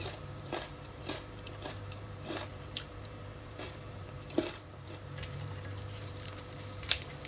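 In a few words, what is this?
fried fritters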